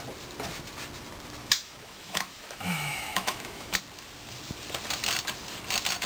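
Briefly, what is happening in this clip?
Socket ratchet clicking in repeated runs of quick ticks as it backs out the parking pawl bracket retaining bolts on a 4L80E transmission, with scattered clinks and a few louder knocks of metal tools and parts being handled.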